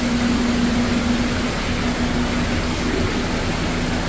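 Steady hiss and low hum of aquarium pumps and water circulation in a fish room, with the hum fading somewhat partway through.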